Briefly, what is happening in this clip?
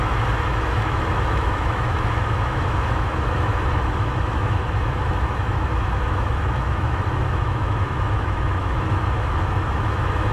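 Air Tractor 502XP's Pratt & Whitney PT6A turboprop engine and propeller running steadily at flight power, heard from inside the cockpit as a loud, even drone.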